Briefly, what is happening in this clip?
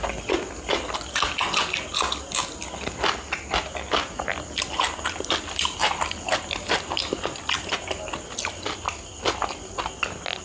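Close-miked eating: chewing and biting on mouthfuls of rice and curry eaten by hand, an irregular run of wet clicks from the mouth.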